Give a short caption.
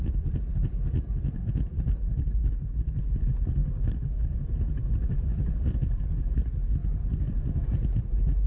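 Building-brick model train running along its plastic track, heard from a camera riding on it: a steady low rumble of wheels and motor with frequent light clicks.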